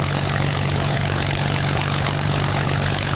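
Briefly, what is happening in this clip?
Rolls-Royce Merlin liquid-cooled V12 aero engine running at a steady, unchanging speed.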